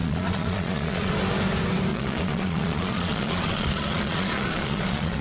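Steady low hum of a running motor-vehicle engine, with street traffic noise.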